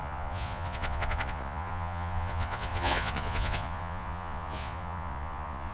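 Dalmatian digging in loose soil: bursts of paw scratching and scattering dirt about a second in and again around three seconds, over a steady low rumble.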